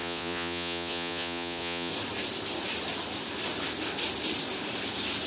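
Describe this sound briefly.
Steady rush of rainwater running off after rain.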